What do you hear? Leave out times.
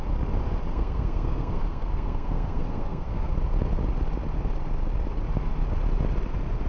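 Shineray SHI 175 motorcycle's single-cylinder engine running while riding, with wind rushing over the microphone.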